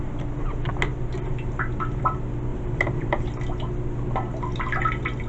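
Water dribbling from a plastic water bottle into the water of a toilet bowl: an irregular run of small drips and plinking splashes, staged to sound like someone peeing.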